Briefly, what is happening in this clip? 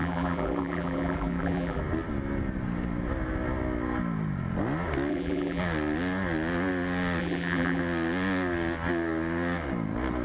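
Honda CRF250 four-stroke motocross bike engine revving hard and falling back again and again as the rider opens and shuts the throttle through the gears, heard close up from the rider's helmet.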